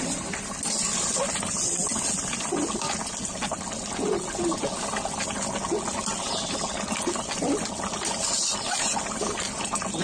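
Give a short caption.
Chicken curry bubbling at a boil in an iron kadai over a fire, with a steady wet simmer and scattered small pops and ticks.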